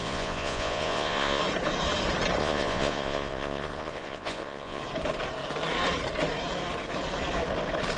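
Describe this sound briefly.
Talaria Sting electric dirt bike riding fast over a dirt trail: a rush of wind and tyre noise over a faint motor and drivetrain whine, with scattered sharp knocks as the bike goes over bumps.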